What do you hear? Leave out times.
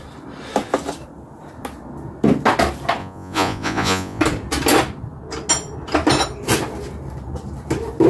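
Scattered sharp metallic clicks and clanks of a socket wrench and deep socket being worked on the alternator's lower mounting bolt.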